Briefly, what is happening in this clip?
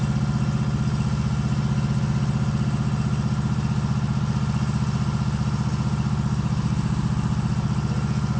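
Small engine of a tracked shed-moving machine running steadily under load.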